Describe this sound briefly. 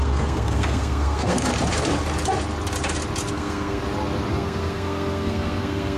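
A vehicle engine running steadily.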